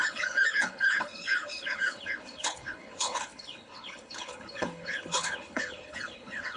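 Birds chirping rapidly and continually, many short quick calls, with a few sharp knocks scattered through.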